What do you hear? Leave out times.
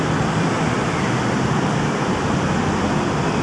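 Steady bus terminal din: diesel buses idling and pulling through.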